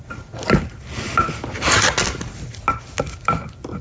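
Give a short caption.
Brake pads and a rusty rear brake caliper bracket being handled by hand as a pad is fitted into the bracket: irregular metal clicks and clacks with a few short scraping, rustling bursts, some clicks with a faint ring.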